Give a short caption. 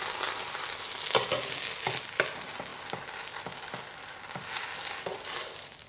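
A spinach-and-egg pancake sizzles in oil on an electric griddle. A spatula makes a few sharp scrapes and ticks as it works under the pancake.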